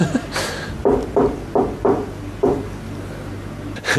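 Knocking on a glass-panelled wooden door: five sharp knocks in an uneven run, then another short burst of knocks near the end.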